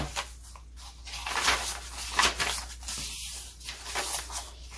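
Paper pages of a handmade journal rustling and crinkling as they are turned by hand, in uneven soft brushes, with a short tap just after the start.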